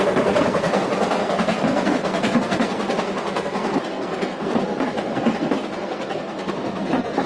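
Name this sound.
steam train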